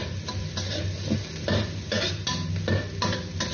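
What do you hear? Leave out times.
Long-handled metal spatula scraping and knocking against a stainless steel wok in quick, irregular strokes, over a steady sizzle of chopped shallots and garlic frying in hot oil.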